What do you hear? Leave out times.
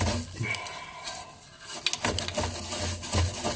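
Small hand brush scrubbing rust off a rusted, rounded-off bolt on a car's fuel filter bracket: rapid scratchy rasping that pauses briefly and comes back.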